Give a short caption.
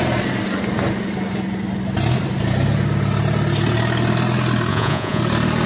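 Modified off-road 4x4 engine running at steady revs under load as the vehicle climbs a mud slope.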